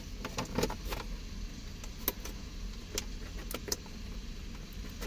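Plastic centre-console trim panel of a 2020 Toyota Camry being pulled loose by hand: scattered short clicks and snaps of its clips and plastic, a cluster about half a second in and two sharp ones near the end, over a steady low hum.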